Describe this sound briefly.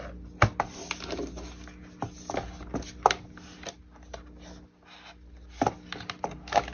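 Packaging being handled: a paper wrap rustling and crinkling as it is pulled off a keyboard case, with irregular sharp clicks and knocks from the cardboard box and case, over a faint steady hum.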